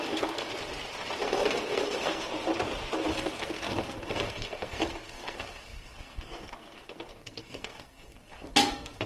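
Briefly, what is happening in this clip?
Ice cubes poured from plastic bags into a sink around a stainless steel brew kettle: ice clattering against the kettle and sink, with plastic crinkling.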